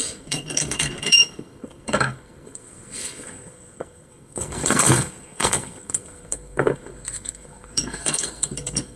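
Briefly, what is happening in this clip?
Paintbrushes and small hard art supplies clinking and clattering on a cluttered work table as they are picked up and handled, in several bursts of clicks with short quiet gaps between.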